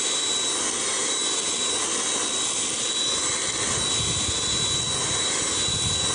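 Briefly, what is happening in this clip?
Electric hand mixer running steadily, its twin beaters whipping cream in a stainless steel bowl, with a steady high motor whine over a hiss.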